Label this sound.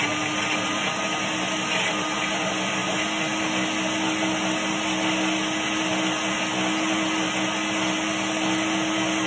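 blender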